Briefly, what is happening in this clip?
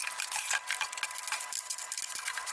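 Cardboard box and bubble-wrap packaging being handled and pulled open by hand: a dense, continuous run of crinkles and crackles.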